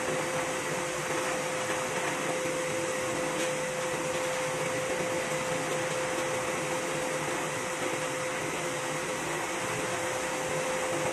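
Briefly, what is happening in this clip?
Pet grooming blower running continuously through its corrugated hose: a steady rush of air with a constant pitched whine, used to blow loose undercoat out of a cat's fur.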